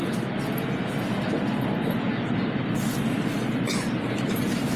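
Steady rumble of an N700A Shinkansen heard inside the passenger car while running. A faint rising whine fades about half a second in, and a single short sharp noise comes about four seconds in.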